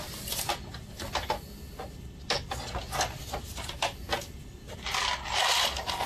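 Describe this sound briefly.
Scattered clicks and light plastic knocks from handling the opened Optoma TH1060 projector's housing and ribbon cable.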